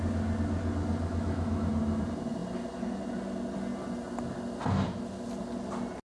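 A steady machine hum, which drops away about two seconds in, and one sharp knock about four and a half seconds in.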